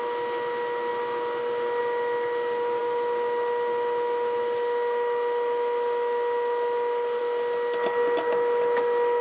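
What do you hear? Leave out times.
Steady pitched machine hum from shop equipment.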